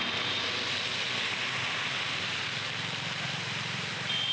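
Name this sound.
road traffic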